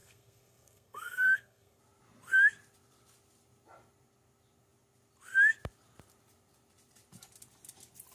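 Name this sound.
dog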